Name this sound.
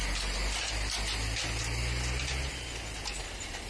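truck engine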